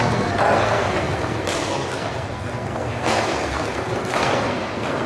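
Roller hockey play: about five sharp knocks of sticks on the puck and the puck against the rink boards, roughly a second apart, over a steady background din.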